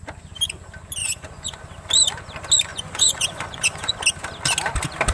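A run of short high squeaks, about two a second, then the single-cylinder diesel engine of a walking tractor catches and starts running near the end.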